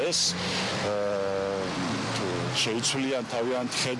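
A man speaking, who holds one long, level vowel for about a second near the middle.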